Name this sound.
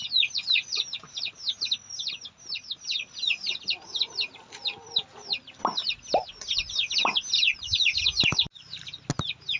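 chick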